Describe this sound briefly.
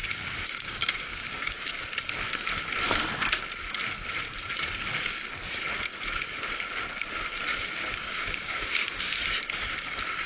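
Mountain bike descending a rough dirt trail: tyres running over dirt and loose stones, the bike rattling with many small knocks throughout.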